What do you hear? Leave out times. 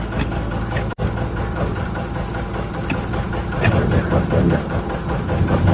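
Broad flat hoof knife paring down through a donkey's twisted, overgrown hoof, in repeated scraping cuts with a few sharper cracks as pieces of horn come away. A steady engine-like hum runs underneath.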